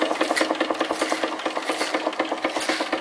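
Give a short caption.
Wilesco D16 toy steam engine running with a fast, even beat, driving a tinplate Bing bucket elevator whose metal buckets clatter as they scoop and tip caraway seeds.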